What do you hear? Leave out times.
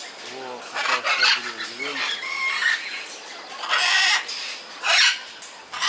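Blue-and-gold macaws squawking.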